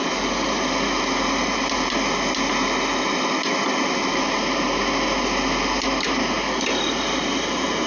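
Steady whir and hiss of a laser projector's cooling fan, with about seven short sharp clicks scattered between about one and a half and six and a half seconds in.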